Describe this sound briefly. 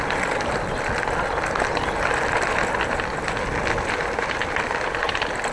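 Bicycle rolling along a narrow gravel path: steady tyre noise on the grit, with scattered small clicks and rattles from the bike.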